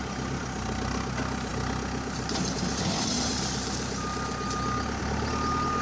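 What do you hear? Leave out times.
JCB 3CX backhoe loader's diesel engine working, its level rising and falling.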